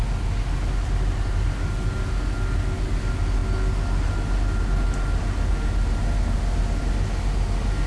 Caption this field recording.
small peninsula between river Rhein and Mülheim harbour. a cargo ship is passing downstream, wind in the trees, (Sony PCM D50, DPA4060)